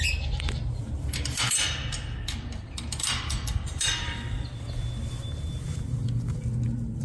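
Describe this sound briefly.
Metal gate latch on a wire-panel chicken pen being worked by hand.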